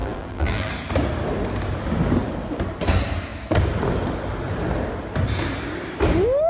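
Skateboard rolling back and forth on a wooden vert ramp: steady wheel rumble broken by several sharp knocks and thuds from the board on the ramp. Near the end a short high tone rises and falls.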